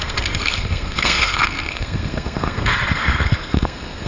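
Footsteps crunching in snow, two slow steps about a second and three seconds in, over a low wind rumble on the microphone.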